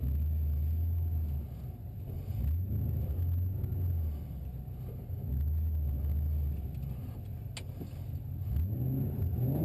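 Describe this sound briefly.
Supercharged 5.4-litre V8 of a modified 2007 Shelby GT500, heard from inside the cabin.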